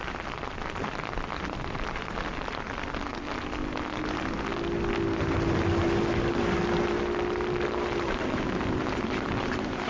pier, Novigrad - rain, morning walk
walk with umbrella at the edge between see wall rocks and stony pier, rain
Novigrad, Croatia, 13 July, ~09:00